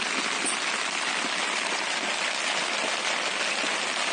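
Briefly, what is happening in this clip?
Kadai chicken sizzling and crackling in oil in the kadai, a steady hiss with fine pops.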